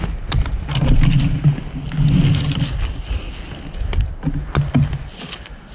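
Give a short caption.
Sticks being handled and trimmed: about five sharp wooden cracks and knocks, spread out, amid rustling and crunching of movement.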